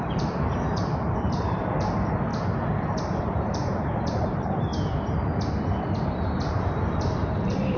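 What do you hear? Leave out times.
Woodland ambience.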